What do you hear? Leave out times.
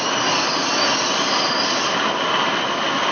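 Automatic car wash machinery running: a steady hum.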